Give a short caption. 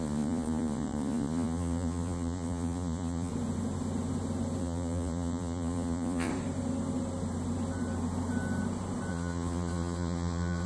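Komatsu PC200 amphibious excavator's diesel engine running steadily under digging load, its note shifting a few times as the hydraulics work the boom and bucket, with a few sharp knocks from the digging gear.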